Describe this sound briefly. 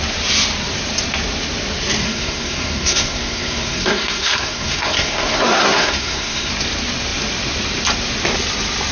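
Sliced onions, garlic and green chillies frying in a pan with a steady sizzle. A few sharp knocks and smaller clicks come now and then as the pan is handled and stirred.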